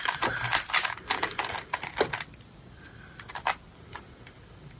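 DaYan TengYun V2 M magnetic 3x3 speed cube being turned quickly in the hands: a fast run of clicky plastic layer turns for about two and a half seconds, then only a few scattered clicks.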